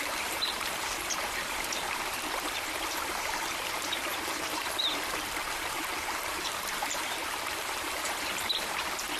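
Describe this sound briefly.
Small stream trickling and babbling steadily, with brief high plinks now and then.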